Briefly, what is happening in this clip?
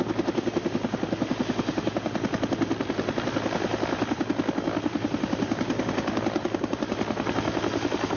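Bell UH-1 "Huey" two-bladed military helicopter hovering low, its main rotor giving a steady, rapid blade beat over the turbine, while it hoists a casualty stretcher on a cable.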